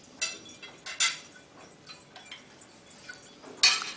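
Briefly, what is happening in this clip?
Light scrapes and clinks of a metal wine-opening tool working on a wine bottle.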